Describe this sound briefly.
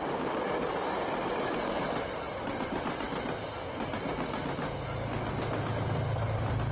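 Metro-North commuter train passing close by, its wheels clattering over the rail joints.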